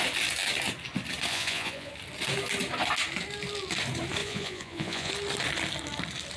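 Plastic wrapping and packing tape crinkling, rustling and tearing as a parcel is cut open by hand, with irregular clicks and scrapes.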